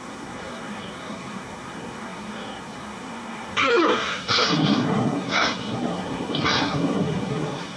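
A man's sudden loud gasp about three and a half seconds in, followed by three sharp, heavy breaths about a second apart.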